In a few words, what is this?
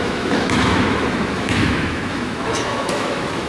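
basketball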